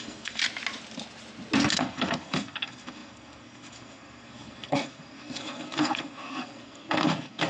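Scattered knocks and clatters of tools and small hardware handled against wood, with the loudest bunches about a second in and near the end.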